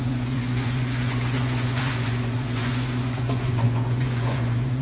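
A machine motor running at a steady pitch: a constant low drone that does not change, with a faint hiss over it.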